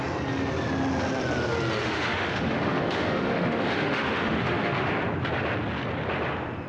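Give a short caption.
Air raid.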